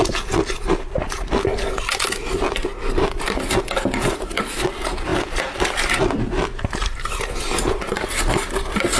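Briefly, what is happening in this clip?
Close-miked crunching and chewing of shaved ice mixed with milk powder: a dense, continuous stream of small crisp crackles, with a metal spoon scraping the inside of a plastic blender jug.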